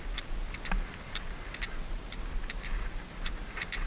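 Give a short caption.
Mountain bike ridden over rough trail ground, its frame and chain rattling, with dense, irregular clicks and knocks over a steady low rumble.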